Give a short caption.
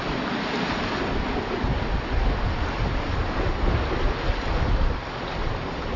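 Sea washing and breaking over reef rocks, rising and falling in surges, with wind buffeting the microphone in low rumbles.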